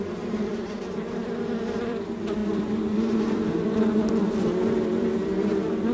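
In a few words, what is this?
bee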